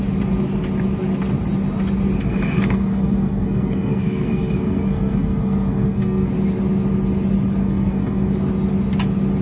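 Cabin noise of an Airbus A320neo taxiing, heard inside the cabin: the Pratt & Whitney PW1100G geared turbofans running at taxi power as a steady rumble with a constant low drone. A couple of brief clicks come through, about two and a half seconds in and near the end.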